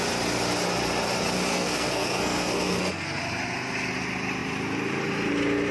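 Engine of a rice power thresher running steadily, with an abrupt change in its sound a little under three seconds in.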